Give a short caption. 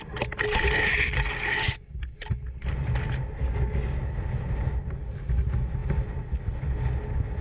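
Motorcycle engine revving and easing off again and again.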